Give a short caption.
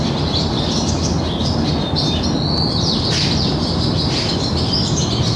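Small birds chirping and twittering continuously, with a few longer held whistled notes, over a steady low background rumble.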